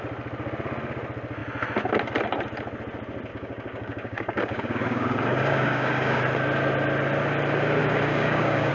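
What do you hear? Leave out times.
ATV engine running at low trail speed.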